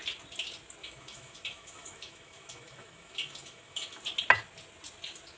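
Silicone spatula stirring and lifting pieces of eggplant in a thin coconut-milk sauce on a ceramic plate: a run of small wet clicks and squelches, with one sharper knock about four and a half seconds in.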